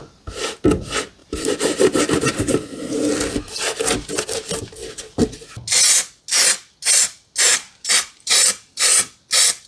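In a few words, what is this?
foil tape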